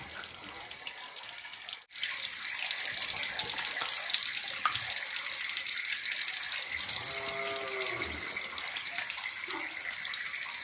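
Water running steadily and splashing as a fish is rinsed, with a brief break about two seconds in, after which it is louder.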